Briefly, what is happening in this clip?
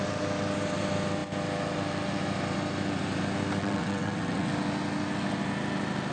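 Ride-on lawn mower with a front cutting deck, its small engine running steadily while mowing.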